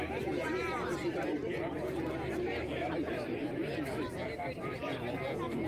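Spectators in a ballpark grandstand chatting, several voices talking over one another with no single clear speaker.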